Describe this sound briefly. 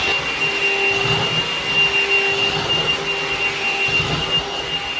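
Cordless handheld vacuum cleaner running while it is pushed over a bed duvet: a steady high motor whine over the hiss of suction.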